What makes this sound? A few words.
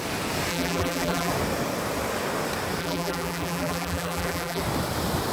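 ocean waves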